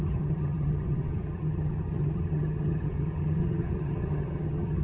Kelmė, Lithuania, rain pipe
contact microphones on rain pipe of evangelic church
12 June 2019